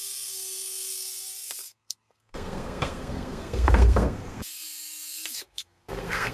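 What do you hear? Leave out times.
Wooden boards being handled, slid and set down on a cutting mat.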